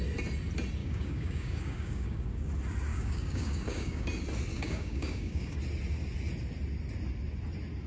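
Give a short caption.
Freight train of covered hopper cars rolling past at close range: a steady rumble of steel wheels on rail with scattered clanks and knocks.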